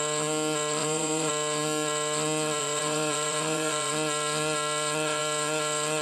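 Pneumatic air scribe buzzing steadily as its needle tip chips matrix away from a fossil crab in a rock concretion.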